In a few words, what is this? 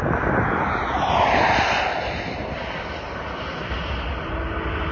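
train horn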